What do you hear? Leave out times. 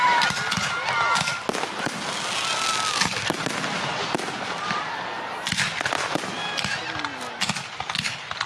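Aerial fireworks shells bursting, dozens of sharp bangs at irregular intervals, over continuous crowd voices and shouts.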